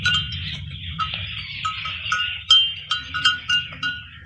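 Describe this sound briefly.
Small bell tinkling in many short, irregular rings with light clicks, jostled by a calf suckling at its mother's udder.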